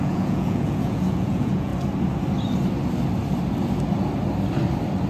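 A large motor yacht's diesel machinery idling at the quay: a steady low rumble.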